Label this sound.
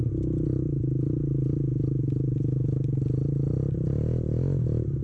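motorcycle engine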